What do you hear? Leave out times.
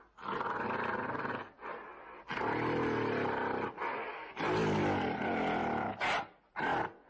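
Gorilla calls.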